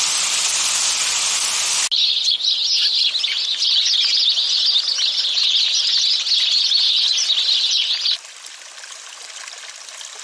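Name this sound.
bird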